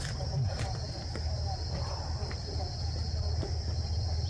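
Insects calling in a faint, steady, high-pitched drone, with a few soft clicks in the first second.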